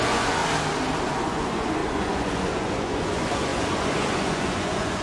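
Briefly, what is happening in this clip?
A pack of dirt-track race trucks running at speed around the oval, a loud steady wash of engine noise.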